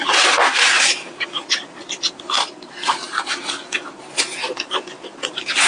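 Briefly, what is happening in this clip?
Close-up eating sounds of a spicy breaded fried chicken cutlet: the crisp coating crackling and crunching as it is bitten and chewed.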